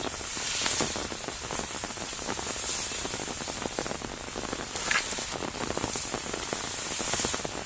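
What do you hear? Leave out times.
Light rain pattering on an umbrella and the rice field around it: a steady high hiss that swells and fades.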